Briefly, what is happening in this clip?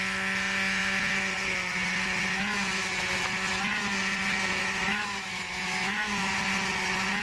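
Small electric orbital sander running steadily with a high motor whine and a grinding hiss as it scuffs the painted spokes of a motorcycle wheel. Its pitch wavers slightly a few times as it is worked over the wheel.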